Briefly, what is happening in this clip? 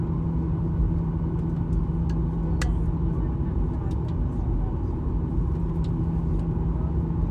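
Airliner cabin noise while taxiing: a steady low rumble with an even engine hum that comes and goes in strength.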